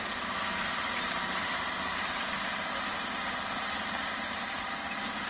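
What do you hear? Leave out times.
John Deere 6155R tractor's six-cylinder diesel running steadily under load, pulling a four-furrow Kverneland reversible mouldboard plough and Packomat furrow press through the soil. A few sharp clicks stand out over the steady engine sound.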